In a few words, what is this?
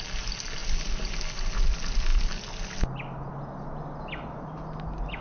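frying eggs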